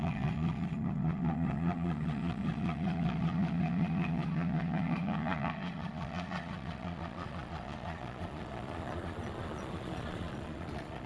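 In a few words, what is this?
train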